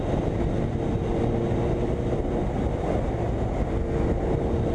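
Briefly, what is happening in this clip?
Suzuki Hayabusa's inline-four engine running at steady cruising revs under heavy wind rush.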